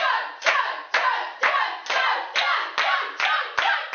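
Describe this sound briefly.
A short burst of TV static.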